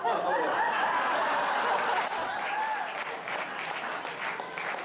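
Theatre audience applauding, with voices calling and laughing over the clapping in the first few seconds.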